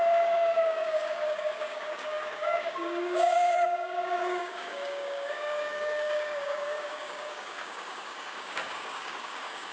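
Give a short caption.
Steam whistle of ČSD steam locomotive 534.0432 blowing several notes at different pitches.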